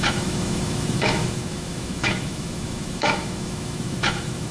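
A clock ticking faintly and evenly, about one tick a second, in a near-silent room.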